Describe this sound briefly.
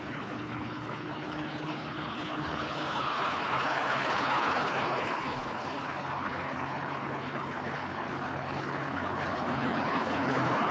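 Street traffic: cars passing one after another, the tyre and engine noise swelling and fading several times, over a steady low engine hum.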